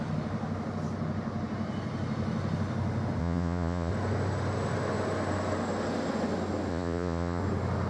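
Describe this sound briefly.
Diesel multiple unit moving through the station, its engines giving a steady low drone with track noise.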